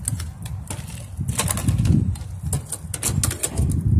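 Irregular sharp clicks and knocks of a hand tool prying and tapping at a plastic electric-fan housing to free the motor, over a low rumble that swells about halfway through and again near the end.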